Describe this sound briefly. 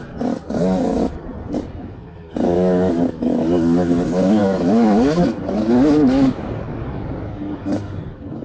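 Dirt bike engine under riding load, revving up and down over and over as the throttle is worked.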